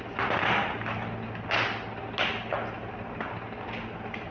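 Hands handling a clear plastic bead organizer box: a short clatter about half a second in, then several sharp plastic clicks, the two loudest about a second and two seconds in, over a faint steady hum.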